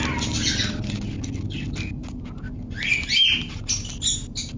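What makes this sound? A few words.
parrots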